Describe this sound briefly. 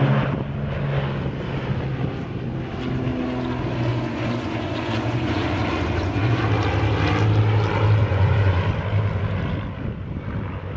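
Several light piston-engine propeller planes, twin- and single-engine, flying past low in formation. Their engines make a steady drone that swells as they pass and drops in pitch as they move away.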